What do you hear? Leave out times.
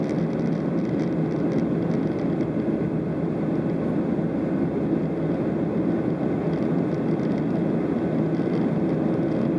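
Steady in-flight cabin noise of a Boeing 737-700: the CFM56 turbofan engines and rushing airflow heard from a window seat over the wing, a constant low noise with a faint steady hum on top.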